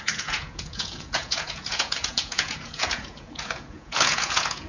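Paper-and-foil crackling from a hockey card pack being handled and torn open, with cards riffled: many quick, irregular clicks and a longer tearing rustle about four seconds in.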